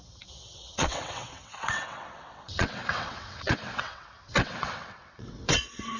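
Lee-Enfield No. 4 Mk I .303 rifle being fired at steel targets: a run of sharp shots and metallic hits, roughly one a second. A struck steel plate rings near the end.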